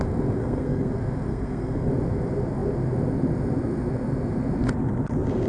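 Steady low outdoor background rumble picked up by a compact camera's built-in microphone, with a couple of faint clicks.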